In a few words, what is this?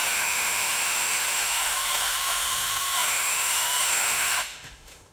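pole saw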